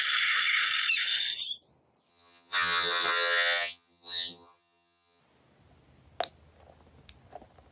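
Blue liquid slime squeezed out of a balloon through its plastic nozzle, hissing and sputtering out onto a tray of slime. There is a long burst lasting about two seconds, then a shorter, fuller one about two and a half seconds in.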